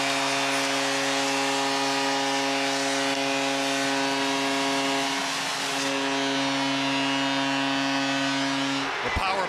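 Arena goal horn sounding a steady chord of several pitches over crowd noise, marking a home-team goal; its notes shift slightly about halfway through, and it cuts off about nine seconds in.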